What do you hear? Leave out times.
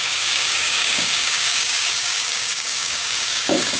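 Marinated chicken pieces sizzling steadily in a hot oiled wok over high heat, with a wooden spatula stirring them, giving a couple of brief knocks against the wok.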